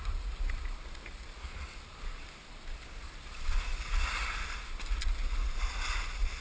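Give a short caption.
Skis scraping over chopped-up packed snow through a run of turns.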